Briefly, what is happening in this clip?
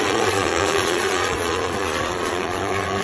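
A group of superbikes running at racing speed, their engines at high revs.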